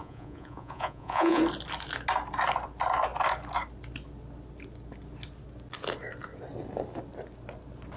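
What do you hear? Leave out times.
Snow crab shells cracking and snapping as they are broken apart by hand, mixed with crunching and chewing.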